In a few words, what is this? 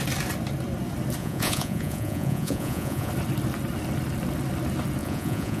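plastic packaging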